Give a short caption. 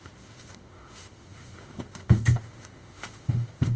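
Soft low thumps and light clicks and rustles, with no voice.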